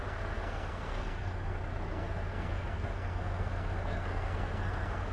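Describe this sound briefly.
Heavy truck engine running steadily with a deep rumble.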